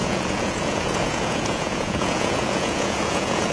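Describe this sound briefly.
Heavy rain pouring down onto a paved street and parked cars, a steady even hiss.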